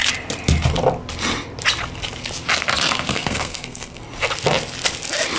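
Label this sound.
packing tape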